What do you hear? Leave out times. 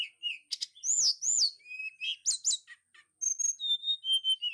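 Male hill blue flycatcher (sulingan gunung) singing a fast, varied run of high whistled phrases and warbles, with short breaks between phrases.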